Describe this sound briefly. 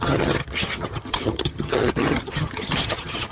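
Taped cardboard box being handled and turned over: irregular rustling, scraping and light knocks of cardboard and packing tape under the hands.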